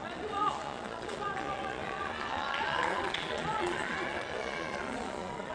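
Footballers' voices calling and shouting across the pitch, several overlapping at once, over outdoor ambience.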